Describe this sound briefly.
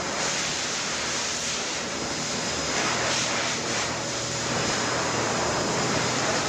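Steady, loud rushing air noise with a faint high whine and a low hum, as from a running electric blower.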